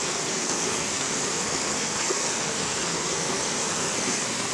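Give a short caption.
Rocky stream cascading over boulders: a steady, unbroken rush of water.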